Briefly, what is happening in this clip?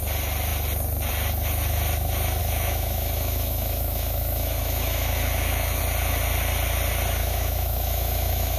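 Handheld gas torch burning with a steady hiss as it heats the hot end of a KYG SE905 Stirling engine.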